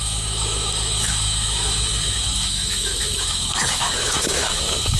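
Spaniels at play, one giving a few short, sharp vocal sounds about four seconds in, over a steady insect drone.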